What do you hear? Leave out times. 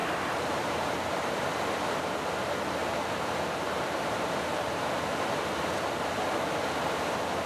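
Steady, loud rushing noise of airflow and engines inside a KC-135 tanker's boom operator pod in flight.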